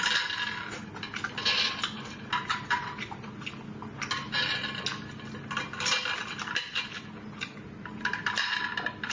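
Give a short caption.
Close-up eating sounds: a mouthful of saucy noodles slurped and chewed.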